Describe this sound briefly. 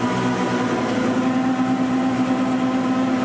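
Quad ATV engine revving hard while the quad is bogged in deep mud.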